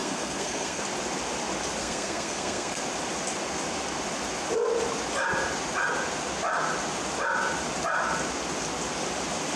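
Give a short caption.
Steady rain falling.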